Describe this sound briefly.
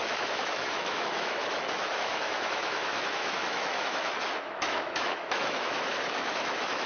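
Celebratory rifle fire into the air, the shots coming so fast they run together into a loud, near-continuous crackle, broken only by a few brief pauses.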